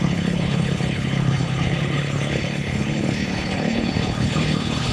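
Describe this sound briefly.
Avro RJ85's four Honeywell LF507 turbofans running at low taxi power.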